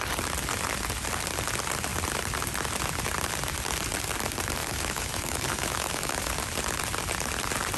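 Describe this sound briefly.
Light rain falling steadily, a dense patter of many small drop ticks on surfaces.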